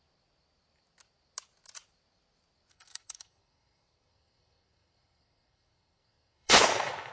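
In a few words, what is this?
rifle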